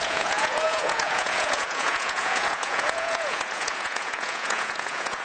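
Convention audience applauding, dense clapping with a few short voices calling out over it about a second and three seconds in; the clapping thins out toward the end.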